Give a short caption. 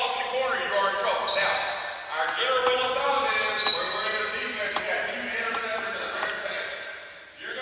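Basketball bouncing on a hardwood gym floor amid talking voices, echoing in the large hall.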